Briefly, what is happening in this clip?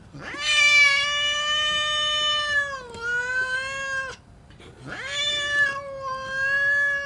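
A domestic cat yowling angrily, a long drawn-out caterwaul whose pitch wavers and bends.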